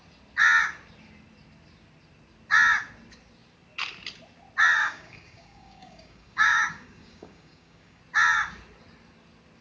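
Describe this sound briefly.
Crow cawing repeatedly.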